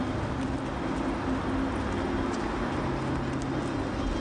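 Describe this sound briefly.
Steady low rumbling noise.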